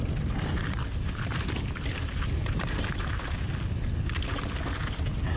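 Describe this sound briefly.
Mountain bike descending a rocky trail over gravel and granite slabs, heard from a chest-mounted camera. Steady wind rumble on the microphone runs under tyre crunch and frequent knocks and rattles from the bike over the bumps.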